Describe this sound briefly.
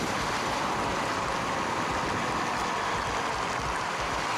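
Steady wind rushing over the microphone while riding a motorcycle at road speed, with the Honda CB400 Super Four's inline-four engine running underneath as a faint steady note.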